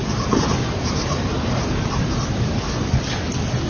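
Marker pen writing on paper: faint, short scratchy strokes, with a sharp small click near the end.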